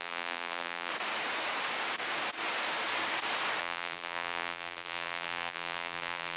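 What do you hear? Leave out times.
Steady rain falling through the forest, an even hiss with scattered sharp ticks of drops.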